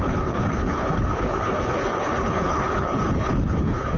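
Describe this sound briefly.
Class 43 HST diesel power cars running as an InterCity 125 moves slowly over the station pointwork, with a steady high whine throughout and wind buffeting the microphone.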